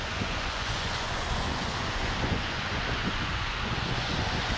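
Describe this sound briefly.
Wind buffeting the microphone over the steady hiss of rain and car tyres on a wet road.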